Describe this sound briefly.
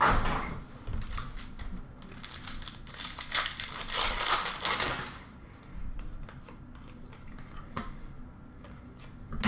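Upper Deck hockey card packs being torn open by hand: wrappers ripping and crinkling in irregular bursts, with clicks and rustles as the cards are handled, and a few short lulls.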